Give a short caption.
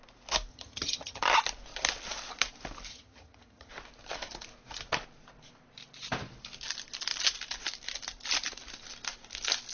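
Hands opening a trading-card box and pulling its foil card pack open: a run of uneven rustles and crinkles, ending in the foil wrapper tearing.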